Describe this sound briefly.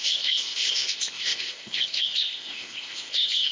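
Budgerigars chattering and chirping.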